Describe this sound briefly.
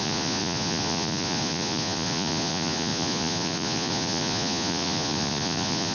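Waterfall spilling over wide stepped rock ledges into a pool: a steady, unbroken rush of falling water.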